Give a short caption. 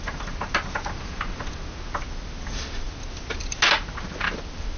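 Small screwdriver clicking and scraping on screws in a brass carriage clock case frame.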